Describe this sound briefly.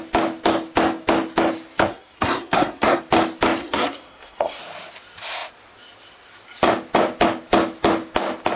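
Wooden rolling pin beating a block of puff pastry dough, with the fat block folded inside, on a wooden board.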